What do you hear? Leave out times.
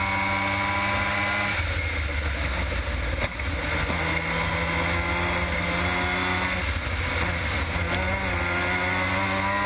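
Formula Mazda race car's two-rotor Mazda rotary engine at racing speed, heard from an onboard camera.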